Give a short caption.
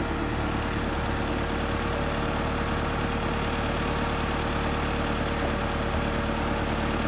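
Trackless MT7 compact tractor's engine running steadily with its PTO-driven generator attached.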